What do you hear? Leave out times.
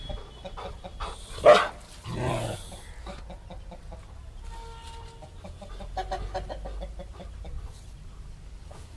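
Chickens clucking in repeated short runs.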